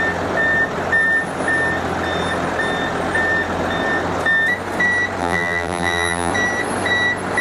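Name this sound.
truck backup alarm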